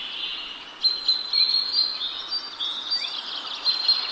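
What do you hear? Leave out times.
Small birds chirping and trilling, many short overlapping calls.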